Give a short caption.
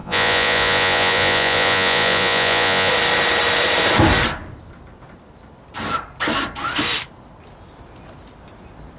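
Cordless drill running against corrugated iron sheeting in two steady runs.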